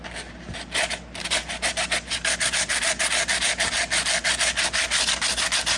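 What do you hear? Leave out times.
Hand wet-sanding: wet sandpaper rubbed back and forth over the hard layered body shell of a model snowmobile to smooth its ridges.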